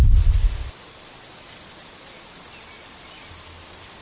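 Insects chirping in a meadow: a steady high trill with short chirps repeating about two or three times a second. A low wind rumble on the microphone in the first second is the loudest thing.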